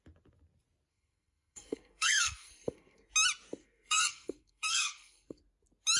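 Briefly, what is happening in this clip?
Rubber squeaky dog toy squeaking in short, evenly spaced squeaks, each rising and falling in pitch, as it is squeezed and chewed. The squeaks come first in a run of four.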